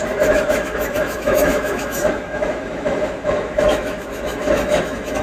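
Toothbrush bristles scrubbing flux residue off the solder pads of a phone circuit board: a faint, uneven scratchy scrubbing made of many short strokes.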